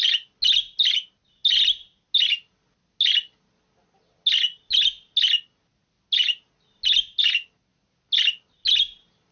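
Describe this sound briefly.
Budgerigars chirping.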